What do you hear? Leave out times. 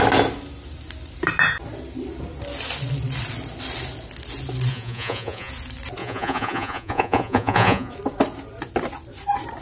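Grated fresh coconut being stirred and scraped around a nonstick pan with a wooden spatula as it dry-roasts.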